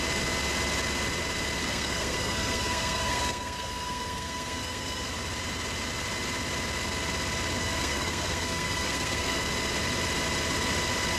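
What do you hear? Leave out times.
UH-60 Black Hawk helicopter cabin noise in flight: a steady rotor and turbine drone with a constant high whine from the main transmission.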